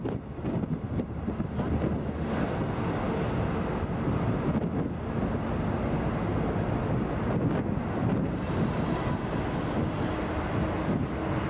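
Wind rushing over the microphone on the open top deck of a moving tour bus, over the low rumble of the bus and street traffic. A brighter hiss rises about eight and a half seconds in and fades a couple of seconds later.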